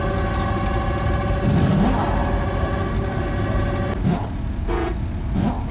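A motor vehicle engine running steadily in the background, with a steady whine over it for the first four seconds and a brief louder surge about two seconds in. A few short clicks come in the second half.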